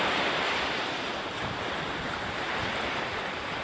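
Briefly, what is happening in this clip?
Ocean surf.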